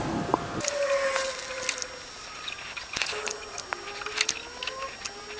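Soldering a wire terminal with flux: faint crackles and small ticks as the hot soldering iron works the flux-coated joint, with a few faint gliding tones in the background.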